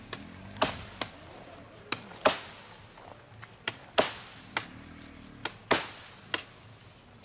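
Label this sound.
chopping wood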